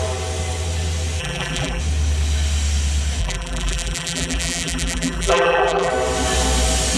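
Norfolk Southern freight train led by SD70ACC locomotive 1801: the diesel engines rumble low as it approaches. About five seconds in, its air horn starts a loud, long multi-note blast, part of its warning for the grade crossing.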